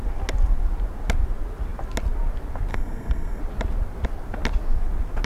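Footsteps clicking on a hard path, roughly one or two a second and slightly irregular, over a steady low rumble of wind buffeting the microphone.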